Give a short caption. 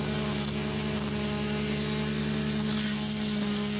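Stihl gas-powered edger engine running steadily at high speed while edging along a concrete sidewalk.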